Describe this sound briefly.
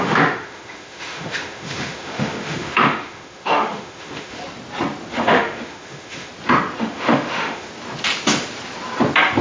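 Solid cherry desk parts handled and knocked together: a series of irregular wooden knocks, clunks and short scrapes as the live-edge top and the scissoring base are worked apart by hand.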